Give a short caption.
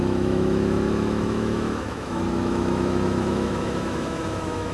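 Motorcycle engine and exhaust, heard from inside the rider's helmet, rising in revs as the bike accelerates.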